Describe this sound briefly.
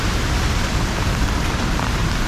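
Heavy rain pouring steadily, with a constant low rumble underneath.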